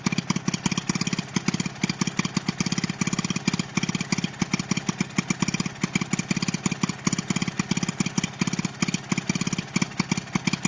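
Stuart Turner two-stroke stationary engine running its 50 V DC generator, with a rapid, somewhat uneven beat of firing strokes. It is generating, lighting a board of bulbs.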